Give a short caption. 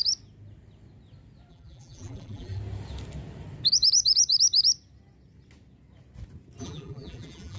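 Minivet (mantenan) singing.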